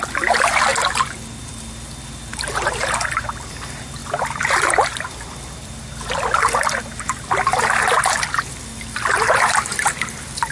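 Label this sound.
wading footsteps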